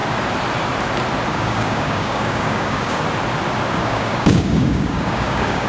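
A person thrown in a judo-style throw landing flat on the mat: one loud slap and thud a little past halfway, over a steady hiss of room noise.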